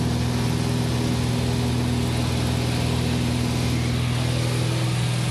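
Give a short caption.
The 1966 Cessna F172G's six-cylinder Continental O-300 engine and propeller droning steadily under power in flight, heard from inside the cabin.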